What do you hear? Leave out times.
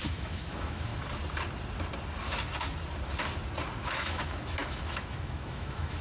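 Irregular plastic clicks and brief rustles from hands working inside a Samsung SCX-4321 laser printer's open front.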